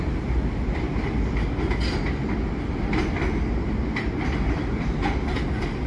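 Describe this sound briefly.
R142-series New York City subway train pulling into an elevated station over a steady low rumble.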